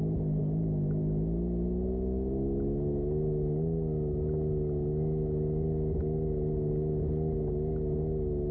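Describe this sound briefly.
A vehicle engine running under way.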